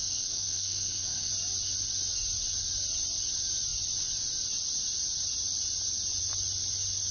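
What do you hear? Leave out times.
Steady, high-pitched chorus of insects droning without a break, over a low steady hum.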